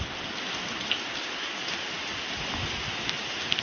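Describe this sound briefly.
Heavy rain pouring down steadily on open ground and a flat surface, with a few sharp ticks of drops scattered through it.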